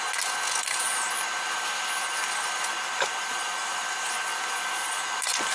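Several sharp clicks of wooden pencils being put down on and picked up from a desk, over a faint steady hiss.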